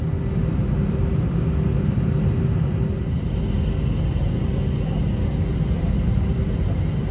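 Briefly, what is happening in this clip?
Airliner cabin noise while taxiing: a steady low rumble of the jet engines at low power and the rolling aircraft, with a faint pulsing hum.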